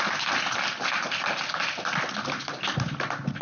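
A small audience applauding with rapid hand claps that thin out and die away near the end.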